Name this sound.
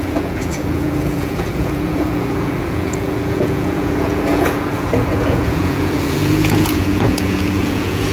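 motor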